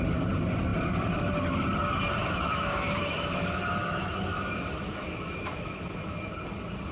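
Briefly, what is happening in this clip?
Translohr rubber-tyred tram passing close by, with steady electric motor whine over running noise.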